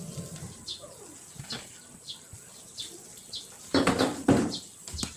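A spoon stirring a pot of chicken soup full of vegetables, with a loud clatter against the pot about three and a half seconds in. A small bird chirps over and over, about once every two thirds of a second.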